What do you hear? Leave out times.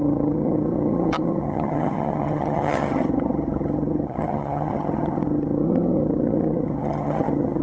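Off-road motorcycle engine running under changing throttle.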